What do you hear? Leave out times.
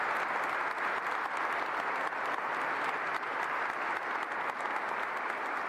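A large crowd applauding, a steady, dense round of clapping that goes on without a break.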